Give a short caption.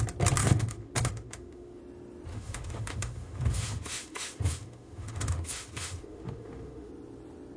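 Kitchen tap water running in several spurts onto vegetables in a stainless-steel colander over a steel sink, with low knocks of the produce and colander being handled between the spurts.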